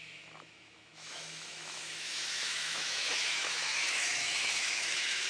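A steady hiss that starts suddenly about a second in and grows gradually louder, over a faint low hum.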